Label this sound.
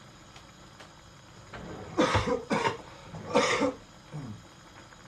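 cough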